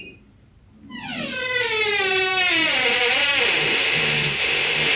Sound effects > Objects / House appliances
DOORCreak-Samsung Galaxy Smartphone Master Bathroom, Squeaks Nicholas Judy TDC
Master bathroom door squeaking and creaking.